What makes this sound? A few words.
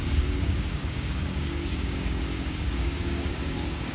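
motor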